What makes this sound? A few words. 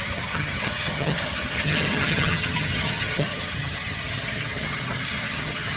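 water tap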